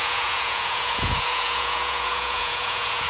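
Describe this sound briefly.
Ryobi 100 mm angle grinder (100 V, 600 W) running free at full speed with a steady whine.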